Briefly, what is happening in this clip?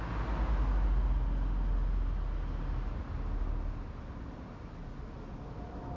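City street traffic: a steady rumble of passing vehicles.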